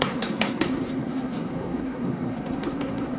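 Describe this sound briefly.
A scatter of sharp clicks and taps, with a few louder ones in two short clusters and fainter ticks after them, over a steady low hum.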